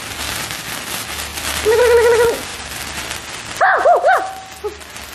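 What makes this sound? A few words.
sparkler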